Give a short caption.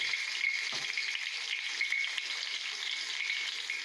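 Batter-coated chicken lollipops deep-frying in hot oil in a kadai, a steady sizzle throughout.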